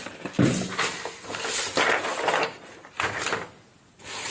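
Paper rustling with light knocks as sheets are handled on a clipboard, with a brief drop to near silence late on.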